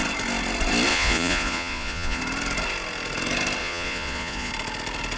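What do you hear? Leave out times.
Husaberg TE 300 two-stroke dirt bike engine running at low revs with a few short throttle blips.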